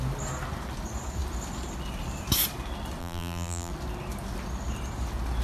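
Flock of small birds giving many short, thin, high-pitched calls over a steady low background rumble, with one sharp click a little before halfway through.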